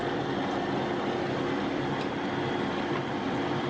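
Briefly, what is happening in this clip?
Stand mixer with a wire whisk running at high speed, beating egg whites and sugar into a stiff meringue: a steady motor whir with the whisk churning in a steel bowl.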